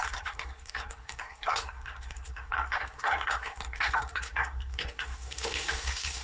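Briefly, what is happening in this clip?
Hot oil sizzling in a wok as coated wedges deep-fry.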